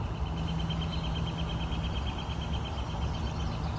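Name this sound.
songbird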